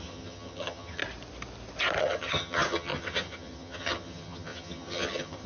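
Pages of a paperback picture book being turned and handled: faint, scattered papery rustles and crackles, busiest in a cluster a couple of seconds in.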